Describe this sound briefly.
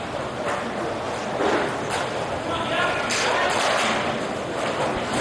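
Roller hockey play in a large indoor rink: a steady background of skating and hall ambience, broken by several sharp clacks of sticks striking the puck, with faint shouts from the players.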